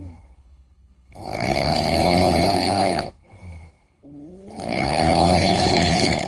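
Sleeping kitten snoring: two long snores of about two seconds each, with fainter breaths rising in pitch before, between and after them.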